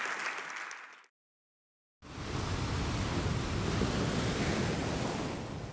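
Audience applause cut off about a second in, then after a moment of silence the rush of ocean surf, swelling and fading over about four seconds.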